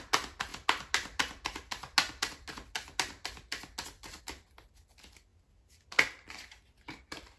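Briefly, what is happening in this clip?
A tarot deck being shuffled by hand.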